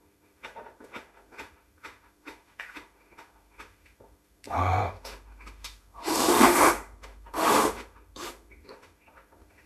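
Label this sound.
eating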